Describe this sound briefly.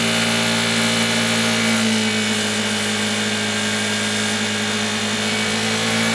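The single-cylinder engine of a 2020 Vespa GTS 300 HPE scooter running under way.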